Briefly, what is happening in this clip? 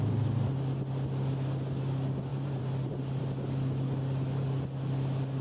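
Motorboat engine running steadily at towing speed, with water rushing past the hull and wind on the microphone.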